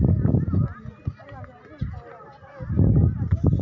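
People talking in the background, with loud low rumbling bursts near the start and again in the last second.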